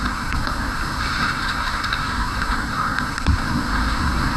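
Heavy rain falling steadily on a wet street, with two sharp taps of drops striking the microphone.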